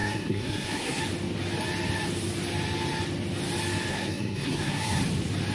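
UV flatbed printer's print-head carriage shuttling back and forth over the bed, its drive giving a short whine on each pass, about twice a second, over a steady low machine hum.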